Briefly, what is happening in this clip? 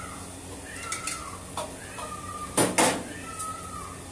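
A metal spatula scraping around a wok while noodles are stir-fried over a high gas flame.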